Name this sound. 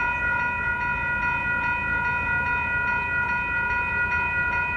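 freight train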